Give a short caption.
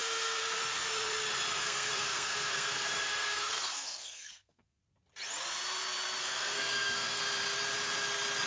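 Power drill with a 20 mm spade bit boring holes through birch plywood.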